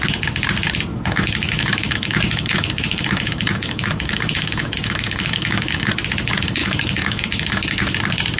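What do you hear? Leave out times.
Fast, continuous typing on a custom 60% all-aluminium mechanical keyboard with a stainless steel bottom weight and GMK Coral keycaps, in a timed typing test at about 140 words per minute.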